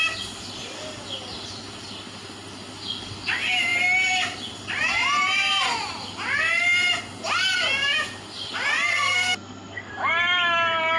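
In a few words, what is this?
cat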